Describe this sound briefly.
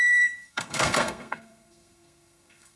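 Microwave oven finishing its cycle: the running hum winds down.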